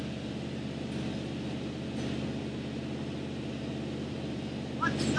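1976 Chevrolet C65 truck engine running steadily at a constant speed.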